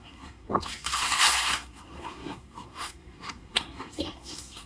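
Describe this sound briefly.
Close-miked biting and crunching of a frosted block of ice, in irregular bursts of crackly crunches with chewing between bites.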